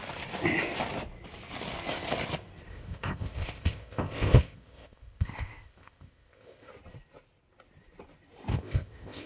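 Rustling, crinkling handling noise for about three seconds, then a few scattered soft knocks and thumps.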